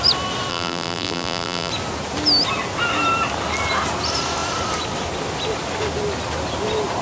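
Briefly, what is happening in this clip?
A few drawn-out, wavering animal calls over a quiet background.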